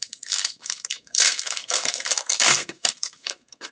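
Foil wrapper of an Upper Deck hockey card pack crinkling and crackling in the hands as it is opened and handled, with the cards rustling. The crackling comes in quick irregular bursts, loudest through the middle, and thins to a few light clicks near the end.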